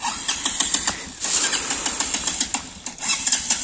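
Motorcycle climbing a muddy slope, heard from a distance as a rough, rapid clatter with a hiss of noise.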